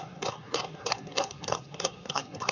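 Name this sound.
clapping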